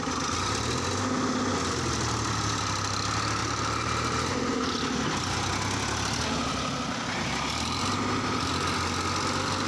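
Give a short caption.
Sonalika DI 745 III tractor's diesel engine running under load while the tractor is stuck in deep paddy-field mud, its revs rising and falling several times.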